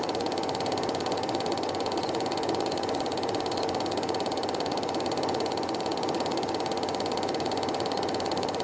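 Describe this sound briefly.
Cine film projector running: a steady mechanical whir and fast clatter of the film advance, with a constant whine, unchanging throughout.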